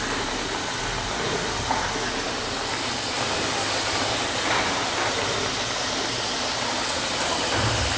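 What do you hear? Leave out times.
Coated chicken pieces deep-frying in hot oil in a kadhai, a steady sizzling hiss.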